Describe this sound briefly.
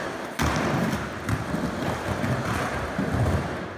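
Skateboard wheels rolling and rumbling across ramp and bowl surfaces in repeated runs that swell and fade. Several sharp thuds come where the board hits or lands on the ramp.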